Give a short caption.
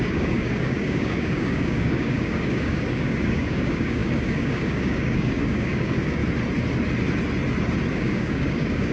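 Continuous rumbling noise aboard a ship in a heavy storm: wind and sea noise over a low, steady hum. It stays even throughout, with no distinct wave impacts.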